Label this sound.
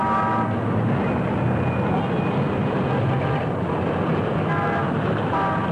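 car horn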